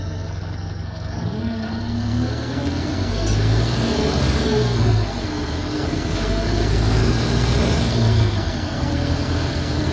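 Alexander Dennis Enviro200 bus's diesel engine, heard from inside the saloon, pulling hard and rising in revs, dropping back twice as the gearbox changes up, with a high turbo whistle rising and falling alongside; the turbo is burst.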